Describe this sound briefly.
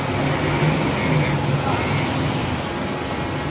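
Steady background noise with faint, indistinct voices talking in the distance.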